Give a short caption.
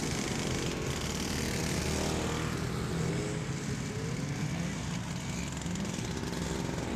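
Pack of vintage snowmobiles, many of them Scorpions, riding together with their two-stroke engines running, a dense mix of engine pitches that waver and shift as individual sleds pass.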